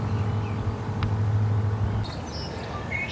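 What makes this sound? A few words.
background noise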